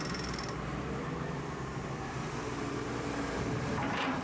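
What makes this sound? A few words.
excavator engine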